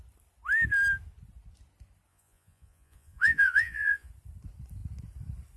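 A person whistling twice to call goats. Each call is a short upward swoop that levels off, and the second wavers in the middle.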